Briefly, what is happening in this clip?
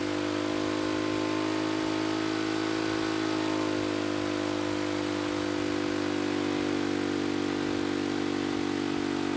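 Turbocharged Predator 212 single-cylinder engine running under load on a water brake dyno during a part-throttle pull. Its speed wavers up and down.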